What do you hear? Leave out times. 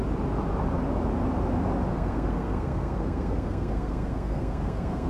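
Steady outdoor background noise, a low rumble with a hiss over it.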